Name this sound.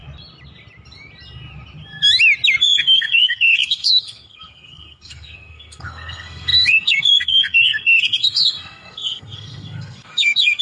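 magpie-robin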